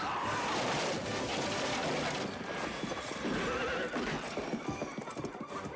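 Several horses galloping hard on a dirt street, a dense clatter of hoofbeats, with a horse whinnying partway through.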